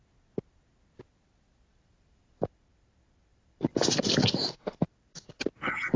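Video-call audio breaking up over a bad internet connection: dead silence cut by a few isolated blips, then a ragged run of chopped, garbled fragments about three and a half seconds in as the signal starts to return.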